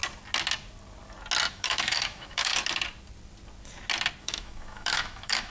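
Marbles running down a Galt Super Marble Run's plastic track, giving a string of sharp clicks and clatters at uneven intervals as they knock through the chutes and pieces.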